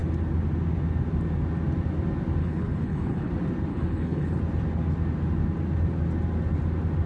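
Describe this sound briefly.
Airbus A321's jet engines and rushing airflow heard from a window seat over the wing: a steady, loud low drone as the plane climbs after takeoff.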